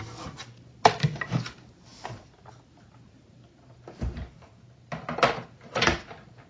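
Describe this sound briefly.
Hands handling paper and clear acrylic cutting plates and setting things down on a wooden tabletop: rustling with several sharp knocks.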